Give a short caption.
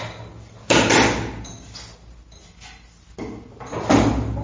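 A series of irregular wooden knocks and clunks as a hand brace, auger bits and a pine board are handled and set down on a wooden workbench.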